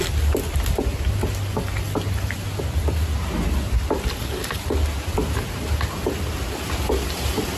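Irregular light knocks and taps from cooking work, about two a second, over a steady low rumble.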